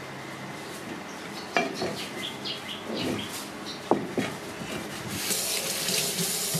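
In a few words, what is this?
water tap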